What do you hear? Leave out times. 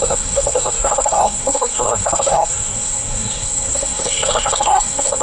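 White-breasted waterhen (ruak-ruak) calling.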